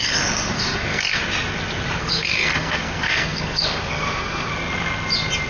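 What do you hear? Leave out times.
Several birds calling: many short, harsh squawks and chirps at irregular intervals.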